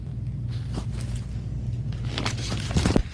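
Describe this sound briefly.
Fluffy white slime being squeezed and pressed into a thin clear plastic container: scattered soft crackles and crinkles.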